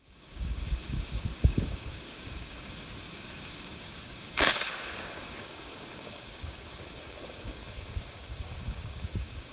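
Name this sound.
air rifle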